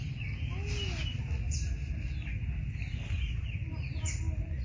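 Birds chirping in a garden: a few short, high chirps over a steady low rumble.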